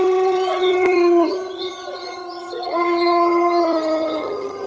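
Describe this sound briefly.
Several canines howling together.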